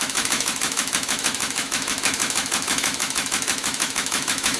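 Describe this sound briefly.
Old two-stroke chainsaw engine converted to run on compressed air, running steadily with a rapid, even chatter of exhaust puffs and a hiss of escaping air.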